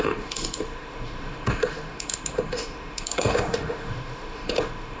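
Computer keyboard keystrokes, sparse and irregular: single taps and short runs of a few keys with pauses between them.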